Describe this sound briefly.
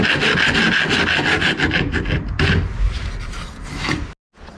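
Hand tool rasping on aluminum stock, like filing or sawing.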